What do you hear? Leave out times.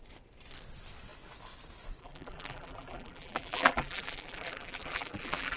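Packing wrap being crumpled and pulled open by hand.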